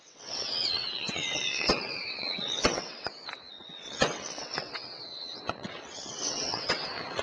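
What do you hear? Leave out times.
Fireworks going off.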